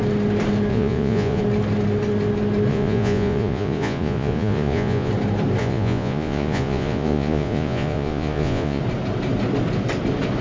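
M62-class diesel locomotive running under way, heard inside its cab: a loud, steady engine rumble whose pitched hum fades out about a third of the way in, with scattered sharp clicks from the wheels on the track.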